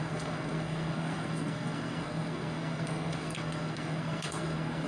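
Steady low machine hum, with three light clicks in the second half.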